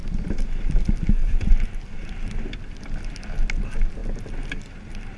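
Monotype XV iceboat running over snow-covered lake ice: a steady hiss of the runners with scattered clicks and knocks from the hull and rigging, and wind rumbling on the microphone. A few heavier thumps in the first two seconds; the noise grows quieter near the end.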